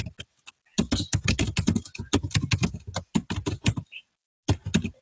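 Typing on a computer keyboard: a quick run of key clicks lasting about three seconds, a brief pause, then a few more keystrokes near the end.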